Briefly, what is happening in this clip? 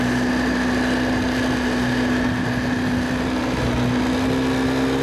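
Polaris Sportsman 700 ATV engine running at a steady pace in low range.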